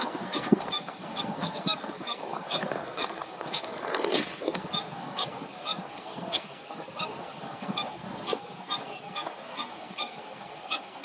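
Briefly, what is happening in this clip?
Water birds calling: a steady string of short, nasal, honk-like calls over a wetland.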